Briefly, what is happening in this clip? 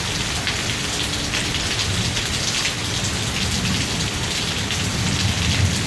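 Steady rain falling, with thunder rumbling low several times.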